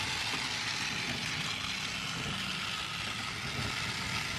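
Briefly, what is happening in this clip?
Battery-powered toy trains running on plastic track: small electric motors whirring with wheels rattling over the track joints in a steady run.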